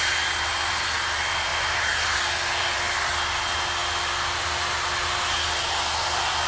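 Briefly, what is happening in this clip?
FEEKAA ionic hair dryer running, blowing air with a steady rushing noise and a motor whine.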